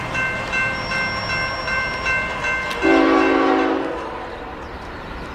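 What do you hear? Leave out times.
Approaching freight locomotive horn, a GE ES44DC's, sounding a series of blasts at a grade crossing: mostly long blasts with two short ones, the last one long, as the train nears. A crossing bell rings through the first part.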